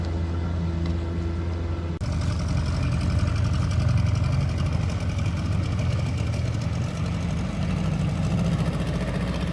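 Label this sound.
boat engine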